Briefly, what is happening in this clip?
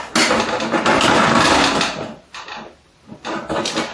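Thin corrugated galvanized steel panels scraping, rattling and flexing as they are worked together by hand.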